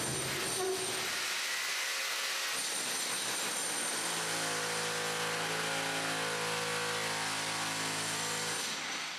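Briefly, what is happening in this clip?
An electric power tool running loudly and steadily off-camera, with a constant low motor tone.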